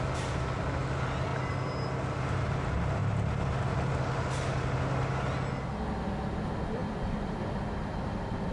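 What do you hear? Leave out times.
S7 PLS 16 4.0-S track tamping machine at work.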